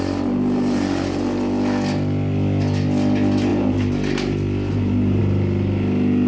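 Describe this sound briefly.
Homemade forage chopper driven by a used Sanyo water-pump electric motor, running with a steady hum while its blades chop leafy greens.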